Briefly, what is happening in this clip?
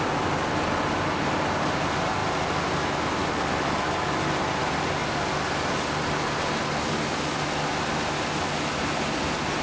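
Ice-making plant machinery running: a steady hum under a loud, even hiss.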